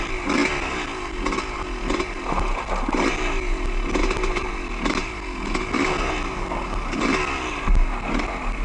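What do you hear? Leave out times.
Two-stroke dirt bike engine blipped in short bursts over and over, the revs falling away between them.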